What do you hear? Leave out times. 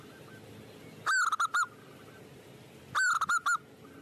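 Zebra dove (perkutut) singing.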